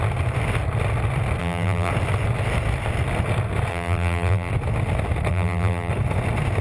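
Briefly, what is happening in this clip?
Freefall wind rushing over a GoPro's microphone, loud and steady.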